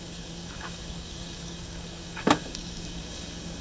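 Steak and peppers sizzling softly on a Blackstone flat-top griddle, with one sharp clack about two and a half seconds in.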